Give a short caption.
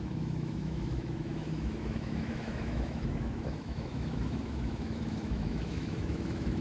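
Street traffic.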